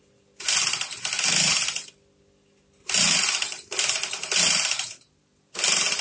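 Industrial lockstitch sewing machine stitching in short runs: six bursts of fast needle clatter, each about half a second to a second long, grouped in three pairs with brief pauses between as the fabric is guided.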